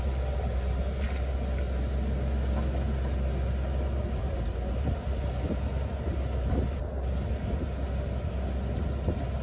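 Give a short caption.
Bulldozer's diesel engine running steadily, a deep even drone.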